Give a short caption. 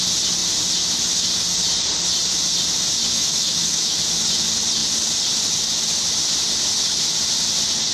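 Steady insect chorus: a high-pitched hiss that holds without change, with a faint low hum underneath.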